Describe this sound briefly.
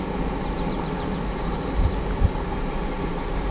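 Insects chirping steadily at a high pitch, cricket-like, over a low background rumble.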